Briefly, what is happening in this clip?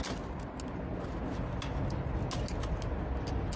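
Scattered sharp metallic clicks.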